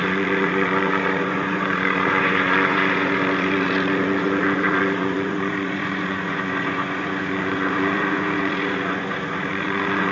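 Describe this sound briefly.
Helicopter hovering with a hanging aerial tree-trimming saw beneath it: a steady drone of rotor and engine that wavers slightly in pitch and swells a little in loudness now and then.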